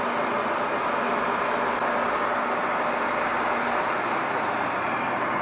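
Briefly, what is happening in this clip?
DeWalt jobsite table saw switched on, running at full speed while a small wooden block is cut off.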